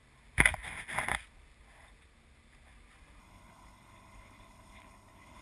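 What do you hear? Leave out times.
Parasail boat's motor running steadily under wind noise.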